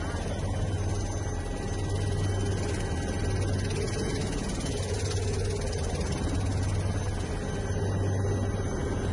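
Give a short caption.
Helicopter turbine and rotor noise heard from inside the cabin: a loud, steady low drone.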